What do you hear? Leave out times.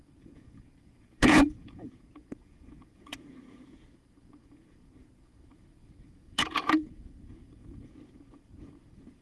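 Mountain bike descending a rough dirt trail: a steady low rumble of tyres rolling over the ground, broken by about ten sharp knocks and clacks as the bike hits bumps.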